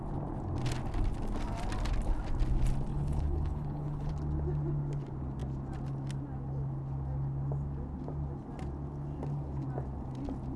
bills on a fence fluttering in the wind, young couple passes by
the city, the country & me: february 2, 2012